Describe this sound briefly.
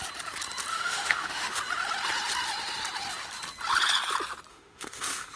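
WLtoys 12428 RC crawler driving over dry leaves and gravel: its electric motor and gears whine while the tyres crunch over the litter.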